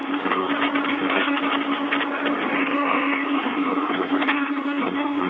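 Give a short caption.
Open space-to-ground radio channel carrying a steady hiss with a constant low hum, cut off sharply in the treble, with a few faint clicks between transmissions.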